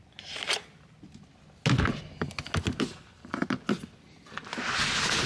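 A hard-sided cooler's lid knocking shut, followed by a few sharp clicks and knocks as the cooler is closed up. A soft hiss of about a second and a half follows near the end.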